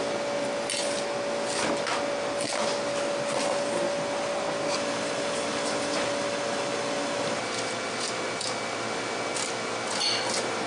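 Kitchen work on a tuna-cutting counter: sharp knocks and clicks of knife and utensils against a cutting board, coming irregularly, the loudest about two and a half seconds in. Underneath runs a steady mechanical hum with a faint steady tone.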